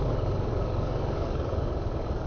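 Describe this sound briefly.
Yamaha Aerox 155 single-cylinder scooter riding along at a steady pace, its engine drone mixed with a steady low rumble of wind on the microphone.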